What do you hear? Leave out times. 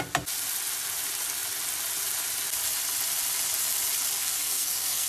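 Potato gnocchi and broccolini frying in butter in a nonstick pan: a steady sizzle.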